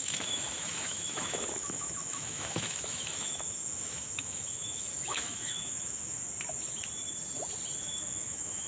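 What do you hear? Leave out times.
Steady high-pitched drone of insects in tropical forest, with short chirps repeating over it and a few sharp clicks scattered through.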